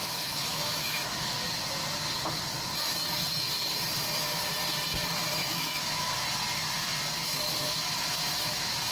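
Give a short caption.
Large sawmill band saw running and cutting through timber.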